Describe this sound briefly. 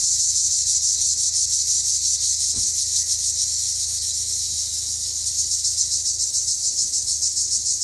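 Black cicadas singing: a loud, steady, high-pitched buzz with a fast pulsing texture that swells louder a few times. A few faint clicks.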